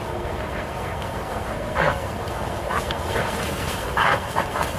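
Great Pyrenees dogs making short vocal sounds as they play together: a few brief separate sounds, the loudest about four seconds in, then a quick cluster of smaller ones.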